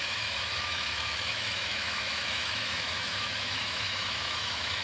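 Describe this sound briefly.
Oliver 66 tractor engine running steadily under load while pulling a weight-transfer sled, its pitch holding even throughout.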